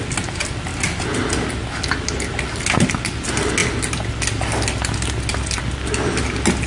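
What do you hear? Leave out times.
A chihuahua licking and chewing peanut butter, faint quick wet clicks and smacks of its tongue and mouth, going on rapidly and irregularly.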